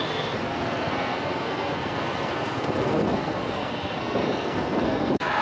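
City street traffic dominated by motorbikes: a steady wash of engine and tyre noise, with vehicles passing closer and louder about three and four and a half seconds in. Near the end the sound cuts off abruptly.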